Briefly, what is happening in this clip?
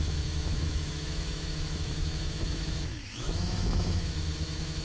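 Multirotor drone's electric motors and propellers heard from the onboard camera: a loud, steady whine made of several tones.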